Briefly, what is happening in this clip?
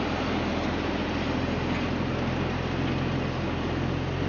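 2001 Peterbilt 379 semi with a Cat C15 diesel running down the road: steady engine and road noise.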